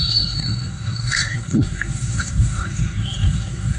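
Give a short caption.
Macaques calling softly while feeding on mango.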